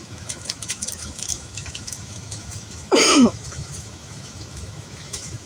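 A dog whines once about halfway through, a short cry falling in pitch. Around it come faint clicks and smacks of people eating rice by hand.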